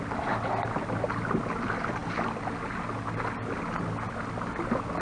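A 44-lb-thrust electric trolling motor runs steadily, pushing the kayak along, with a low hum over the wash of water along the hull and a couple of light knocks.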